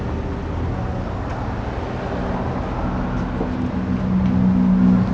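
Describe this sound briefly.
A car engine running steadily, a low hum whose pitch shifts slightly now and then, with a few faint clicks over it.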